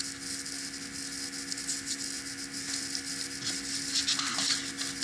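Steady low electrical hum in a quiet room, with a few faint clicks and rustles about four seconds in.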